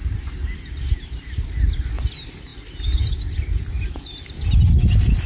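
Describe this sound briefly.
Cattle mooing in pasture.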